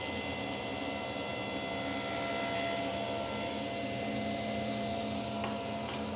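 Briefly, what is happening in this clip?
Table saw running with a steady motor hum.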